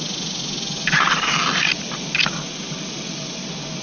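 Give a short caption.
Steady high-pitched insect chorus that swells and fades slowly a couple of times. Short sharp clicks and rustles are scattered through it.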